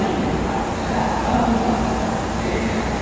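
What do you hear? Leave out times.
Inside a Kintetsu electric express train carriage while it runs: a steady rumble of wheels and running gear.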